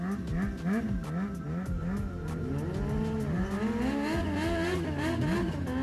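BMW S1000RR's inline-four engine revving during a burnout, the revs rising and falling quickly about two and a half times a second at first, then in slower, longer sweeps, with the rear tyre spinning on the tarmac.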